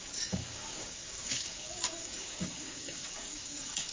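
Scattered light clinks and taps of spice containers and utensils as whole spices are dropped into hot oil for tempering, over a faint steady hiss of the oil sizzling.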